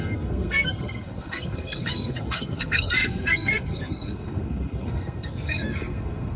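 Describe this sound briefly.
A flock of gulls calling.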